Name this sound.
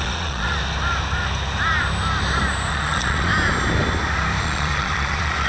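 bird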